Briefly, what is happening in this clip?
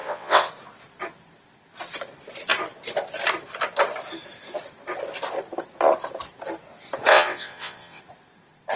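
Handling noise from a plastic Lumina domestic sewing machine as it is turned around and shifted on a covered table: irregular rubbing and bumping.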